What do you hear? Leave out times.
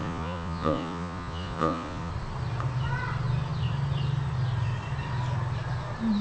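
A spatula knocks and scrapes against a stainless steel saucepan as it is emptied into a glass jug.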